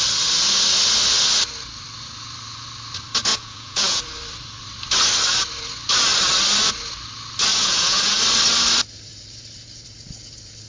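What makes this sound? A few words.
drain jetter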